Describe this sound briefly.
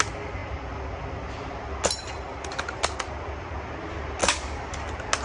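Air rifle being fired repeatedly at targets.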